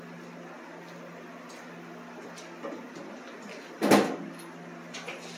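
A steady low hum with one loud knock about three and a half seconds in and a few fainter clicks and knocks.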